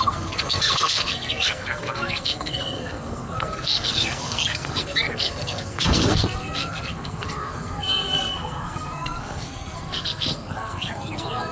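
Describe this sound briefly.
Small pet birds in an aviary, lovebirds among them, chirping and calling in short high notes.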